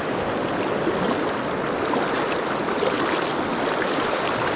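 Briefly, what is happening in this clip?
Shallow river riffle, a steady rush of fast water heard close up.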